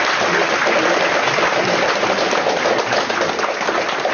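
An audience applauding, a dense, steady clapping of many hands.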